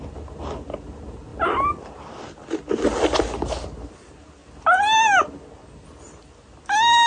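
Young kittens meowing: a short squeak about one and a half seconds in, then two longer, clear meows about four and a half and six and a half seconds in, each rising and then falling in pitch.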